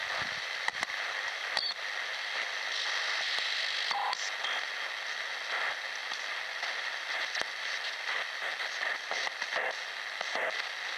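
Sangean ATS-505 shortwave receiver hissing with static through its speaker as it is tuned up the band in steps. There are faint clicks and a couple of short whistles as signals pass, and near the end a station's audio comes in over the noise.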